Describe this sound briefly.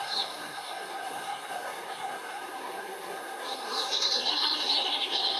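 A wren singing in the background.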